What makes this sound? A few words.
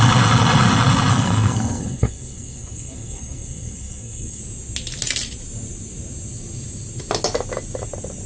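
brazing torch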